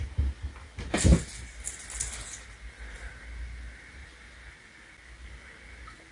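A knock about a second in, followed by light metallic jingling and rattling for about two seconds, as something small and metal is set moving by the kitten.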